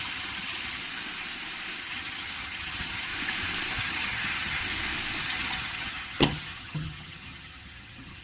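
Water poured into a hot kadai of frying potato and kohlrabi pieces, hissing and sizzling steadily, then easing off in the last few seconds as it settles into a simmering liquid. A single sharp tap about six and a half seconds in.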